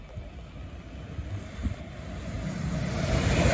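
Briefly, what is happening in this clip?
Siemens Desiro third-rail electric multiple unit approaching and passing at speed.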